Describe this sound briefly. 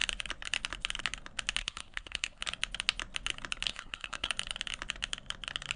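Steady touch typing on an AEBoards Constellation mechanical keyboard fitted with Krytox-lubed Alpaca v2 linear switches, a full FR4 plate, an O-ring mount and Hammerworks CRP keycaps. It makes a dense run of key strikes, with a few short breaks.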